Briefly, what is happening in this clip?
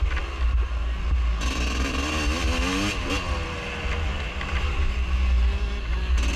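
Vintage motocross motorcycle's engine, heard from an onboard camera, revving up and falling back again and again as it accelerates and shifts through the gears, with a heavy wind rumble on the microphone.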